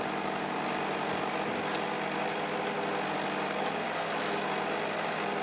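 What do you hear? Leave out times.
Bull HD 60 Smart backhoe loader's engine running steadily as the backhoe arm digs.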